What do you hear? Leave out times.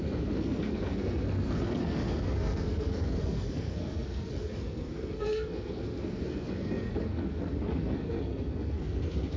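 Freight train rolling past at close range: the steady rumble and clatter of the freight cars' steel wheels on the rails, with scattered clicks. In the first moment the engine of the trailing GE AC4400CW (CW44AC) diesel locomotive fades as it goes by.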